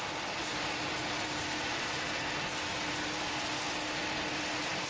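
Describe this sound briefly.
Industrial continuous nut fryer running: a steady mechanical clatter with a faint steady hum, unchanging throughout.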